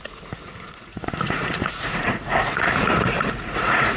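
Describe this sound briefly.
Water splashing and sloshing at the surface, with reel and rod handling clicks, as a hooked Biwa trout is reeled alongside a small boat and thrashes at the surface.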